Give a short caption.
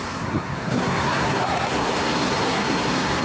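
City street noise while walking: steady traffic rush and wind buffeting the microphone.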